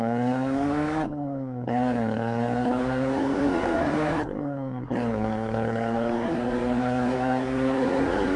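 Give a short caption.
An Alfa Romeo Spider's 3-litre 24-valve Busso V6 accelerating hard through three gears, its note rising with a short break at each upshift and each pull longer than the last.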